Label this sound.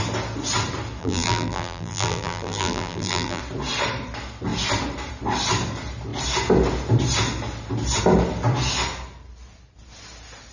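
hand plane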